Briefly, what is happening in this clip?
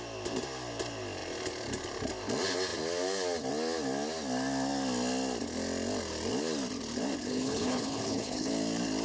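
Dirt bike engine being ridden hard, its pitch rising and falling over and over with throttle and gear changes.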